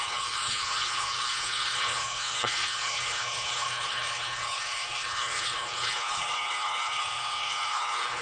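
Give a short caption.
Electric hair clippers running with a steady buzz as they cut hair.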